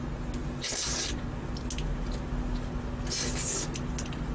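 Soft mouth sounds of gnawing meat off a braised chicken drumstick, with two short hissy bursts about a second and three and a half seconds in.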